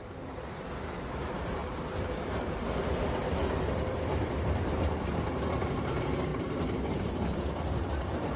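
Tram approaching and passing close by: running noise of steel wheels on rails with a low rumble, growing louder over the first few seconds and staying loud as the cars go past.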